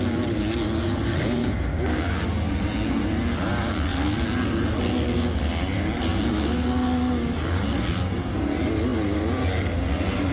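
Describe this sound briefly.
250cc four-stroke supercross dirt bikes running on track, their engines revving up and down over and over as the riders work the throttle.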